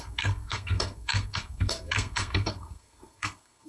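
Quick run of clicks from computer keys being pressed, about four or five a second, stopping about three seconds in.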